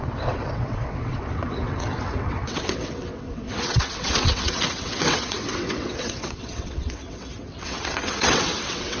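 Tea bush leaves and twigs rustling and crinkling as a cotton-gloved hand picks tea flowers, starting about two and a half seconds in, with one sharp snap near the end.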